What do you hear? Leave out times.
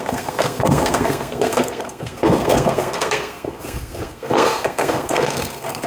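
A few scattered light knocks and taps with quieter rustling between, from thin plywood kayak hull panels being handled and spread out onto the building forms.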